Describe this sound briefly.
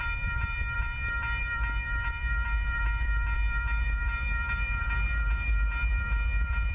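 Railroad grade-crossing warning bell ringing steadily over a low rumble.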